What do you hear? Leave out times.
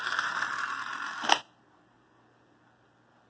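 Battery-operated toy car running along a flexible plastic race track, making a continuous clattering rattle as its small motor and wheels work over the track links. A few scattered clicks come first as it is handled and set down.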